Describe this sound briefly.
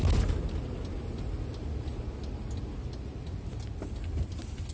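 Isuzu FVR truck's six-cylinder diesel engine running while the truck drives, heard from inside the cab with road rumble.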